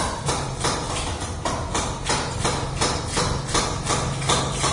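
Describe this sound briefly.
Hydraulic ram pump's waste valve clacking shut, each clack a small water-hammer knock.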